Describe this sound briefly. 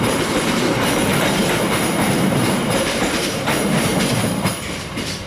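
Passenger train coaches running past at speed, their wheels clattering over the rail joints in a loud, continuous rush.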